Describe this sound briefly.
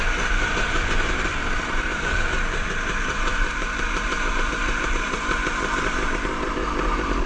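Honda CR250R two-stroke single-cylinder dirt bike engine running under way.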